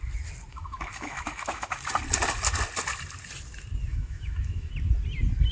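Riverside ambience: a small bird chirping in a run of short calls in the second half, after a couple of seconds of crackly rustling noise, over a low rumble that grows louder near the end.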